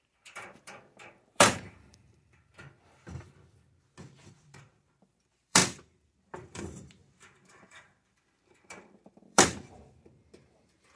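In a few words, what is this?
hand tool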